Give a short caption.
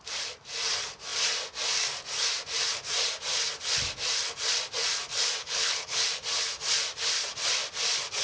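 Hand sanding with coarse P60 glass paper wrapped round a length of 4x2 timber, rubbing down cured fibreglass resin on a car's front wheel arch.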